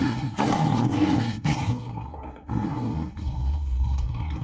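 Tiger growling and roaring in several loud bouts one after another, with a deep rumble; it cuts off suddenly near the end.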